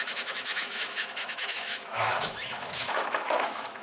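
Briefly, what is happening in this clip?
Fingertips rubbing soft pastel and chalk into sandpaper, a dry scratchy sanding sound in quick back-and-forth strokes. The strokes come in spells with short pauses between them.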